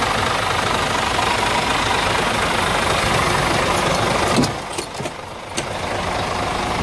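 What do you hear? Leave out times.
Scania P410 truck's 13-litre inline-six diesel idling steadily.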